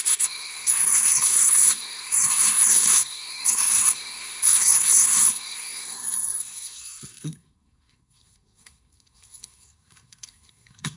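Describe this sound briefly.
Rotary tool with a small abrasive point running at a steady high whine.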